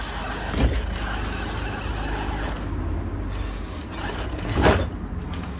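Electric drivetrain of a 1/10-scale RC rock crawler running steadily as it creeps up a plywood ramp, with two sharp knocks about half a second in and near the end, the second the louder.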